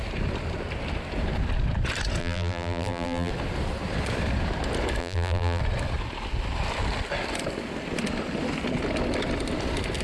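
Mountain bike descending a dirt track through corners: wind rumbling on the microphone over tyre noise, with many sharp rattles and knocks from the bike over the bumps. It swells about two seconds in and again around five to six seconds.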